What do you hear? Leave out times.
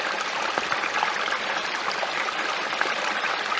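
Small spring creek running and trickling over rocks, a steady, even water sound.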